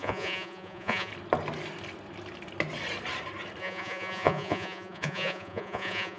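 Chilli spice paste and whole red chillies sizzling in oil in a small non-stick frying pan, stirred with a plastic spatula that scrapes and taps against the pan at irregular moments. The paste is being sautéed until the oil separates from it.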